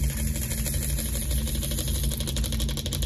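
A stream of tiny resin diamond-painting drills pouring from a plastic funnel tray into a plastic storage container: a continuous fine rattle of many small beads.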